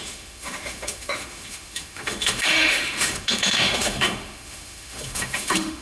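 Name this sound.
metal hardware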